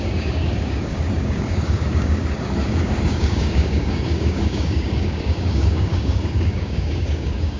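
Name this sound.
freight train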